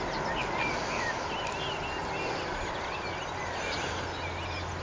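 Small songbirds chirping and warbling over a faint steady outdoor hiss, with a low steady hum joining about halfway through.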